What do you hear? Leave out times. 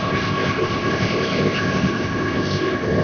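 BNSF freight train cars rolling past at speed: a continuous rumble of wheels on rail with scattered clicks over the joints. A steady high-pitched tone runs underneath throughout.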